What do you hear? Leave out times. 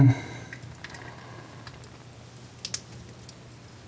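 Sparse small clicks of binding wire being untwisted and pulled off fused metal billets.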